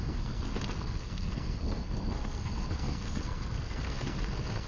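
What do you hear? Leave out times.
Mountain bike riding along dirt singletrack: steady, loud low rumble of wind buffeting the bike-mounted camera microphone mixed with tyre noise on the dirt, with occasional small clicks and rattles from the bike.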